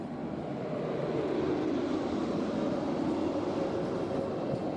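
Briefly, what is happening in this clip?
ChS4 electric locomotive passing close by.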